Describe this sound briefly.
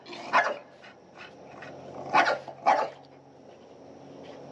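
Dog barking in short, sharp barks.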